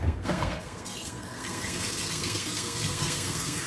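Kitchen tap running into a sink as hands are washed: a steady rush of water that starts about half a second in.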